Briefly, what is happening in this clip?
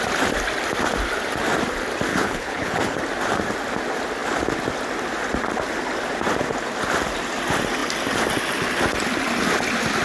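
A small forest creek running and trickling steadily, with scattered light taps and drips over it.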